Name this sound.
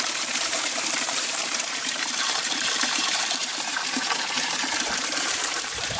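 water fountain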